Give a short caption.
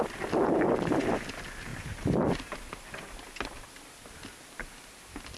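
Mountain bike ridden over a rough rock and dirt trail, picked up by a camera mounted on the bike or rider: a jumble of rattles and bumps from the tyres and frame.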